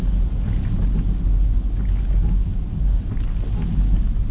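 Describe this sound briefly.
A car driving along: steady low rumble of engine and road noise, with some wind on the microphone.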